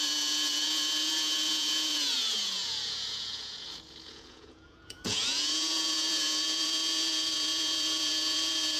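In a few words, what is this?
blender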